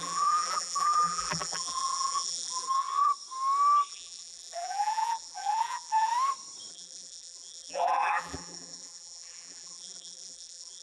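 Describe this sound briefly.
A run of about eight short, rising whistled notes.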